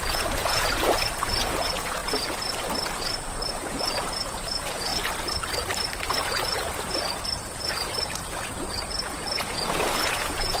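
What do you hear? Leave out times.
Water lapping and trickling against a small wooden boat as it is poled through a lily-covered lake, with a few louder splashes.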